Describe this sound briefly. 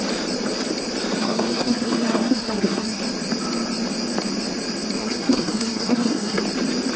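Crickets chirping steadily at night, with a few soft scattered rustles and snaps of footsteps moving over dry leaf litter.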